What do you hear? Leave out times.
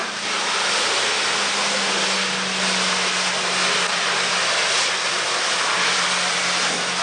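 A fire engine's motor running steadily to drive its pump.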